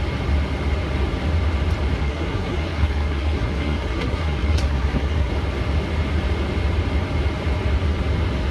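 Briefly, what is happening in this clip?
Steady noise of a Boeing 777 taxiing, heard from the flight deck: an even low rumble with a faint, steady high whine, and a few faint clicks.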